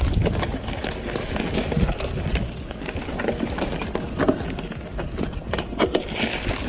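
Mountain bike ridden along a dirt trail: many irregular clicks and rattles from the tyres and frame over a steady rush of noise.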